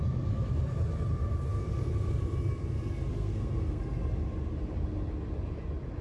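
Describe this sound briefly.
CSX diesel freight locomotives approaching and passing, a low engine rumble growing steadily louder.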